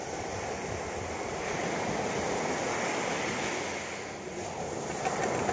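Sea surf breaking and washing up the shore, swelling louder near the end as a wave crashes in, with wind on the microphone.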